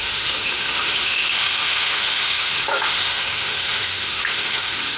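Smoked duck breast searing in hot oil in a pan: a steady sizzle, with one sharp knock about three seconds in.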